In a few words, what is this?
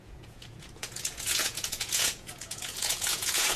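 foil wrapper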